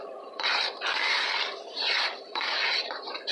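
Metal ladle clinking and scraping against a wok about five times as it stirs, with hot oil sizzling in a hiss after each stroke.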